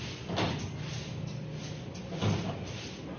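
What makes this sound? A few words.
broom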